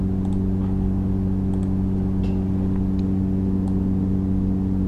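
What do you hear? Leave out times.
A steady low electrical hum, with scattered soft clicks of a computer mouse and keyboard as the program is operated.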